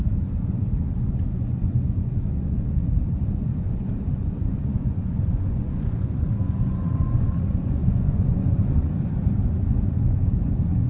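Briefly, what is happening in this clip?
Steady low rumble of a car's road and engine noise heard from inside the cabin while driving, with a few faint clicks.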